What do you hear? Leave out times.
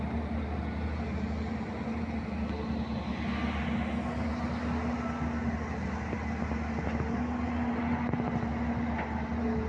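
Caterpillar long-reach excavator's diesel engine running steadily under load as it digs, with the pitch dipping and recovering slightly as the hydraulics work.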